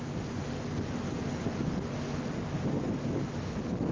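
Strong wind blowing across the microphone on a ferry's open deck, over the rush of a choppy sea, with a low steady drone underneath.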